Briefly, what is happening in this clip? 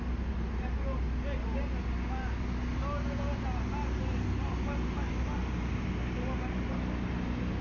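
A steady low engine drone.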